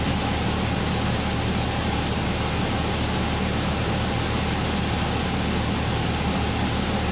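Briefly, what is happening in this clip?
A 2012 Gillig Low Floor transit bus standing with its engine idling, heard inside the cabin: a steady low hum under an even hiss that does not change.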